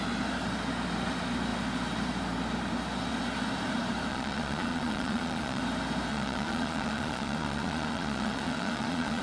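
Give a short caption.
JCB backhoe loader's diesel engine running steadily under working load, a constant hum whose pitch steps slightly up and down a few times.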